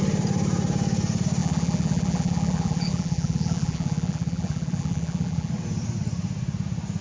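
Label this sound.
engine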